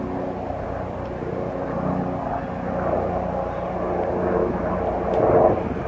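Helicopter flying overhead: a steady engine and rotor drone that grows louder and peaks about five seconds in.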